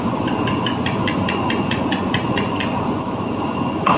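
Metal spoon spreading crunchy chocolate spread over a slice of white bread: soft scraping strokes, about four a second. Near the end comes a single sharp click as the spoon is set down on the tub's plastic lid.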